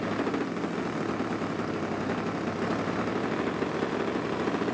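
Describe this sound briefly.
Large-scale RC aerobatic airplane's engine: a few short pops as it is turned over.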